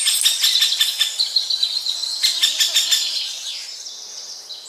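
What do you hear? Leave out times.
Woodland birdsong, with several songbirds singing over one another in high, quick phrases.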